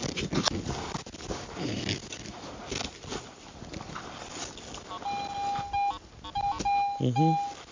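Crunching steps and rustling in dry grass. Then, from about five seconds in, a Garrett AT Pro metal detector sounds a steady beep tone for about two and a half seconds, broken by a few short gaps as the coil sweeps over a buried target.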